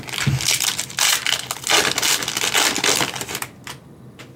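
Shiny foil wrapper of a trading-card pack crinkling and tearing as the pack is ripped open. The crackling stops about three and a half seconds in, followed by a couple of faint clicks.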